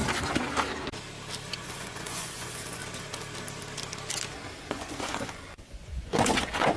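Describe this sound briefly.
A car tyre rolling over things on asphalt and crushing them, in several short cuts: irregular cracking and crunching.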